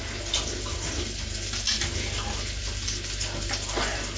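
A few soft plastic clicks and taps from a small seasoning shaker being handled, over a faint steady room hum; the clearest click comes a little under two seconds in.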